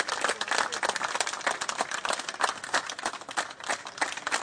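A small group of people clapping their hands in applause, the claps thinning out somewhat near the end.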